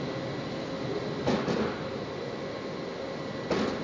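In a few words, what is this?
factory machinery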